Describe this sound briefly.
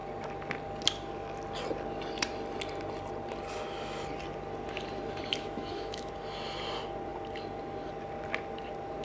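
Close-miked eating: chewing and wet mouth smacks with scattered clicks, from fish curry and rice eaten by hand.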